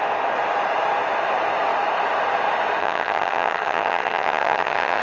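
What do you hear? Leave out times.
Steady turbine whine with a constant rushing hiss from a Boeing 737-800 standing on the apron, two steady pitched tones held over the noise.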